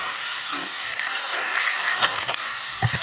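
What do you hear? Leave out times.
Water splashing and sloshing at the surface around a swimmer's camera held at the waterline, with the swimmer's strokes.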